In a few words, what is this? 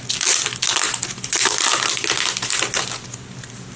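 foil wrapper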